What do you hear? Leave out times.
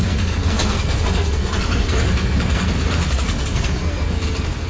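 Low, steady rumble of an ADL Enviro200 MMC single-decker bus's diesel engine and drivetrain, heard from inside the bus.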